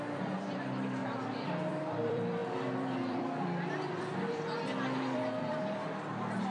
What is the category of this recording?
Soundscapes > Indoors